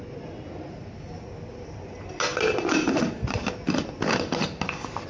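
Stainless steel travel mug and its lid being handled: after a quiet stretch, a quick irregular run of sharp clicks and knocks starts about two seconds in and lasts some three seconds.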